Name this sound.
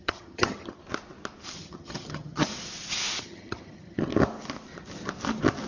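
tyre reamer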